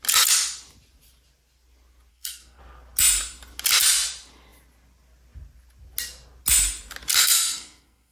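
Daniel Defense H9 9mm pistol being hand-cycled and dry-fired to show the trigger reset: about seven sharp metallic clacks from the slide being racked and released and the trigger breaking.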